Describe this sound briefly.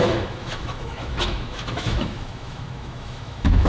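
Climbing shoes and hands hitting large plastic holds on a steep bouldering wall.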